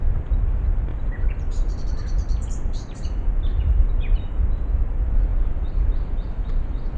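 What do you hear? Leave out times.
Small birds chirping and calling.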